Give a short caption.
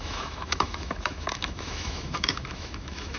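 Plastic LEGO bricks clicking and clattering as pieces are handled and pressed onto a build.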